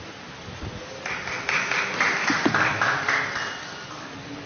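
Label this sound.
applause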